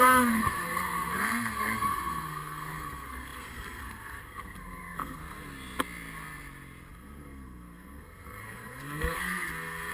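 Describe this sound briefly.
Snowmobile engine revving up and down over and over as the sled pushes through deep powder.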